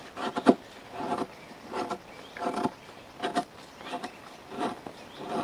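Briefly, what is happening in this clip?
Knife blade shaving thin curls down a wooden stick to make a feather stick.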